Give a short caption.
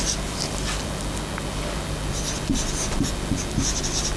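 Marker pen writing on a whiteboard.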